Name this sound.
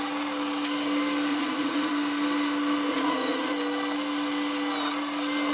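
drill press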